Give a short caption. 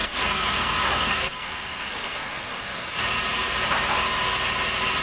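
Sawmill band saw running steadily as a large ulin (Borneo ironwood) log is fed through it, a loud mechanical drone with a steady high tone.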